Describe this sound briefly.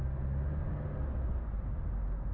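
Car driving on a snow-covered street, heard inside the cabin: a steady low rumble of tyres and engine, with an occasional faint click.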